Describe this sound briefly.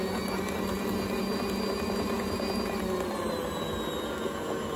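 Electric stand mixer running, its beater turning through thick cheesecake batter in a stainless steel bowl.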